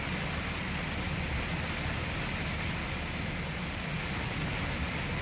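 Scania R440 truck's diesel engine droning steadily, heard inside the cab, under an even hiss of rain and tyres on the wet road.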